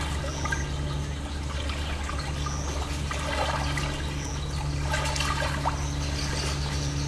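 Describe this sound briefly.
Small lake waves lapping and splashing against the shore, over a steady low hum that drops out for a moment a couple of times.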